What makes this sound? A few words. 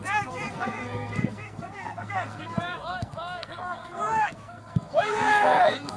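crowd shouting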